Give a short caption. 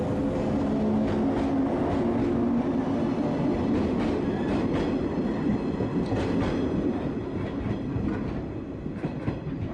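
JR 115 series electric multiple unit pulling away from a station. Its traction motors hum and rise in pitch as it gathers speed past the listener.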